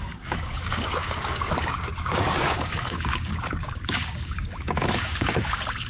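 A hooked bass thrashing and splashing at the surface of the pond beside the kayak, with several sharp splashes, then scooped into a landing net with water spraying and dripping off it near the end.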